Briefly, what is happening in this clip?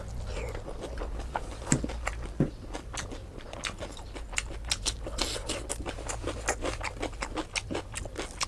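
Close-miked eating sounds: wet chewing, mouth smacks and crunches of fried fish and rice eaten by hand, with fingers working rice on a steel plate.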